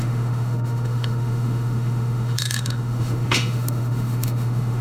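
Light clicks and taps from handling the pinned plug of a Vachette euro lock cylinder over a wooden pin tray, a few sharp ones clustered around the middle, over a steady low hum.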